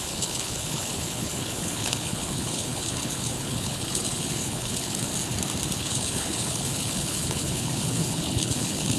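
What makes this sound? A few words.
campfire stove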